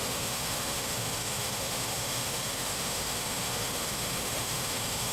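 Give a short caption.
Gas engine of a Timberking B-20 portable bandsaw mill running steadily before a cut, with a steady hiss over it.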